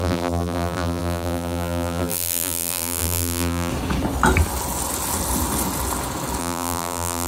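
Water bubbling faintly in a cast-iron tetsubin kettle on a wood stove top, with a loud sizzling hiss lasting about a second a third of the way in, then a short metal clink as the kettle is handled.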